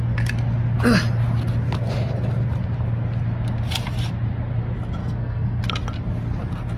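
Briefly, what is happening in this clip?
Small tinder fire of jute twine and cedar shavings burning, with scattered, irregular sharp crackles and pops over a steady low background hum.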